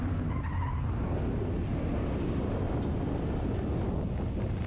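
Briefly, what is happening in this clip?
Ford Crown Victoria race car's V8 engine running hard at racing speed on a dirt oval, heard loud and steady from inside the stripped, caged cockpit, with wind and tyre noise mixed in.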